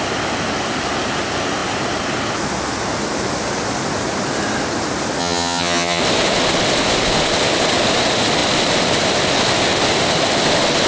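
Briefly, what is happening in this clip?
Rushing mountain stream and cascading white water.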